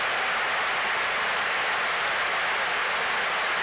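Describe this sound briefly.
Stadium crowd applauding steadily, a dense, even wash of clapping that holds at one level throughout.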